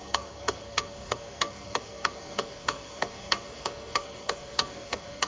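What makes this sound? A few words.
ticking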